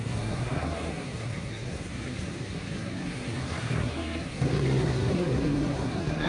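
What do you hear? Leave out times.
Road traffic on a busy city street: car and motorbike engines running past steadily.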